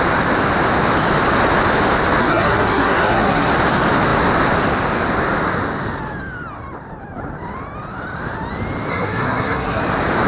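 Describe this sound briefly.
Wind rushing over the onboard camera of a Bixler foam model plane in flight, with the steady whine of its electric pusher motor and propeller.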